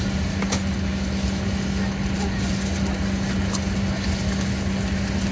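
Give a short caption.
Steady cabin hum inside an Airbus A350-900 during pushback, with one constant low tone and a few faint clicks.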